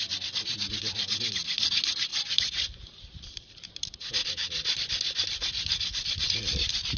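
Rapid, rhythmic rubbing or scraping, many strokes a second, with a pause of about a second and a half about two and a half seconds in.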